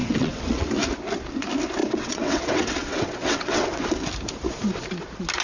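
A horse chewing feed from a hand-held plastic feeder: a run of irregular soft clicks, with a sharper pair about five and a half seconds in.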